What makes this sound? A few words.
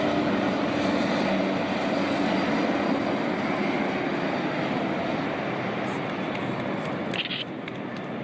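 helicopter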